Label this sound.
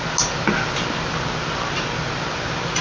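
ticking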